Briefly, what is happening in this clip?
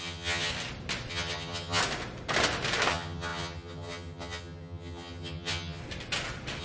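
A metal spoon clinking and scraping against a stainless steel mixing bowl as seasoned chickpeas are stirred and scraped out onto a baking sheet.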